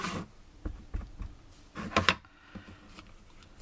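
Clear acrylic stamp block handled and set down on a craft mat: a short rustle, a few light knocks, and a sharper clack about two seconds in.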